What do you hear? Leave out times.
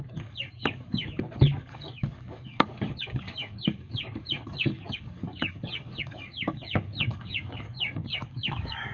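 Chickens calling.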